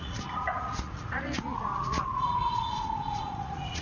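A long, siren-like tone sets in about one and a half seconds in and slowly falls in pitch, over busy street noise and voices.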